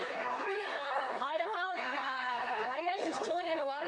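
Loud chatter of several voices talking over one another, with no single clear speaker.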